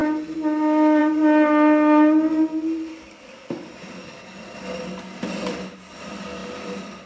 Sound effects > Objects / House appliances
Date and Time: 17/05/2025 9h43 am Venue: Moreira do Lima, Ponte do Lima Sound type: Sound signal Type of microphone used: Iphone 14 omnidirectional internal microphone (Dicafone was the application used) Distance from sound sources: 50cm